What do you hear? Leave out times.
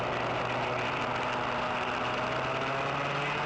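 Vintage rear-engine racing kart engines running hard at high revs, heard on board at close range. The engine pitch climbs gradually along the straights and drops sharply several times as the karts brake for corners, over a steadier engine tone from the karts running alongside.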